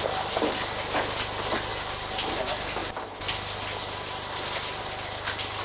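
Water being sprayed down, a steady rushing hiss that breaks off briefly about three seconds in.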